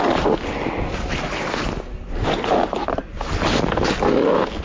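Scraping and rustling in snow with swishing clothing, in irregular swells and a few sharper scuffs, as someone shuffles and settles onto a sled or skis at the top of a snow run.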